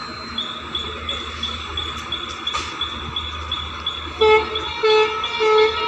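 Horn of an approaching train's locomotive giving three short blasts in the second half. Before them a high chirp repeats about three times a second over a steady low rumble.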